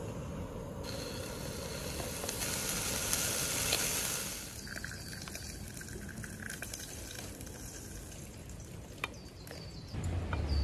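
Slices of pork tongue sizzling as they are laid into a hot pan on a portable gas stove: the hiss starts suddenly, swells for a few seconds, then drops back to a quieter sizzle.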